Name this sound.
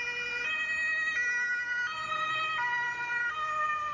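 siren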